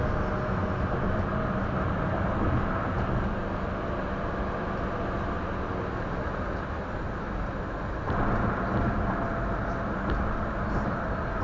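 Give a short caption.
Road and engine noise inside a moving car: a steady low hum with engine tones that shift as the car changes speed.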